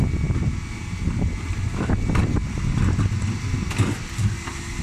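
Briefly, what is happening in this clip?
Rear-loading refuse lorry running, with its Terberg rear bin lift cycling wheelie bins: repeated sharp clattering knocks of plastic bins being hooked on, tipped and knocked back down, over a steady low rumble.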